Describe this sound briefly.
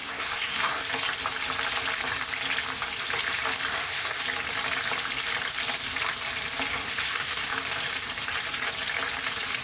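Egg-and-cornflour-battered fish pieces deep-frying in hot sunflower oil in a wok: a steady, dense sizzle and crackle of bubbling oil.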